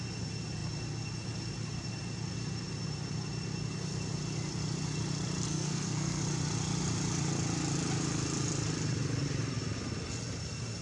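Motorbike engine running steadily, its pitch rising and falling a little toward the middle, with a thin steady high tone above it.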